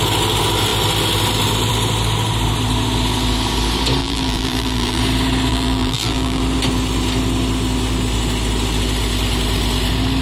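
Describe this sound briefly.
Caterpillar tracked excavator's diesel engine running steadily while it digs, its note shifting from time to time as it works, with a few sharp knocks.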